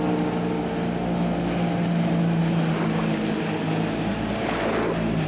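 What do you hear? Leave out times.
Motorboat engines running at speed as boats pass close by, the engine note shifting in pitch as they go by.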